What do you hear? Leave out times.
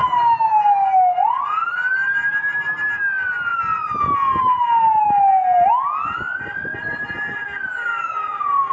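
Fire truck siren wailing: each cycle climbs quickly.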